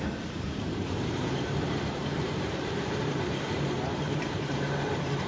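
Three-ply toilet-paper rewinding machine running as the web feeds off the jumbo parent rolls over its rollers: a loud, steady mechanical noise with a low hum, coming in sharply just after the start.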